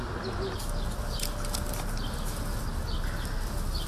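Small birds chirping repeatedly in short chirps, over steady outdoor background noise, with a few brief clicks about a second in.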